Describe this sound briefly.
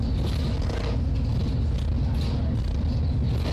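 Alexander Dennis Enviro 400 double-decker bus with a Voith automatic gearbox, heard from inside while under way.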